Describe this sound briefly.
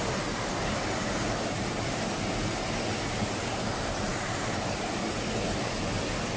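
Ryuzu Falls, a rocky cascade splitting into two streams, rushing steadily.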